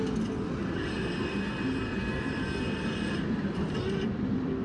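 Loud urban traffic noise: a steady, dense rumble, with a high-pitched squeal of several tones at once from about a second in until past three seconds.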